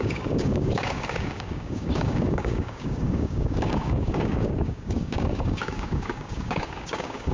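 Frontenis rally: sharp, irregular knocks as the rubber ball is struck by racquets and rebounds off the front wall, several times over a steady low rumble.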